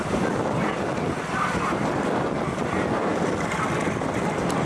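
Steady wind rumble buffeting the microphone of a camera travelling just ahead of a bullock cart race.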